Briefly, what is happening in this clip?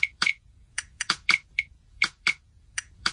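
A flock of shorebirds calling as they take flight.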